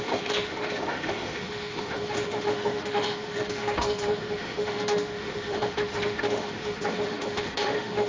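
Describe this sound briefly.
Kitchen tap running into a stainless steel sink, with a steady tone through the flow of water. Water splashes irregularly as hands are rubbed under the stream.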